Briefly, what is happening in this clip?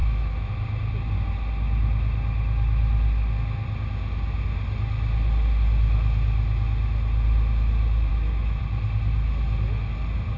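Sportfishing boat under way: a steady engine drone with the rush of wind and wake water, and a low rumble that swells and eases.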